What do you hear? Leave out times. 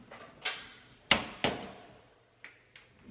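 Knockout being knocked out of the top of a metal breaker panel with a screwdriver: a run of irregular sharp metal knocks and taps.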